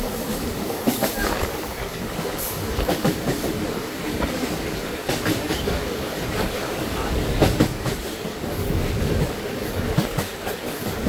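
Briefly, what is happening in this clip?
Mumbai suburban local electric train running between stations, heard from inside the coach: a steady rumble with the wheels clattering over rail joints.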